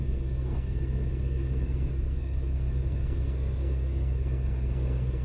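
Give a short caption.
Motorcycle engine running steadily, heard from the rider's own helmet or handlebar camera, with traffic around.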